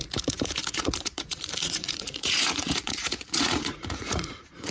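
Foil wrapper of a Topps Chrome baseball card pack crinkling and being torn open, with two louder rips a little after halfway through.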